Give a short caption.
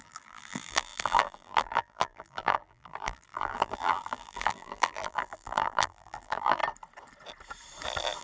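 Water sloshing and gurgling around a camera held underwater, with many irregular knocks and clicks and brief bursts of hiss.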